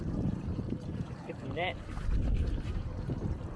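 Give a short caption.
Wind noise on the microphone over water slapping against a small boat's hull, with brief faint voices now and then.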